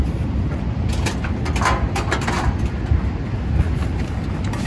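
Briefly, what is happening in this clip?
A few sharp clicks and clatters of a folding Coleman camp oven being fitted together, its tabs pressed into place, over a steady low rumble.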